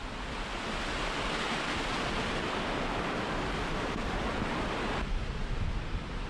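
Rushing water of a moorland stream running down over rock slabs, a steady hiss that cuts off suddenly about five seconds in.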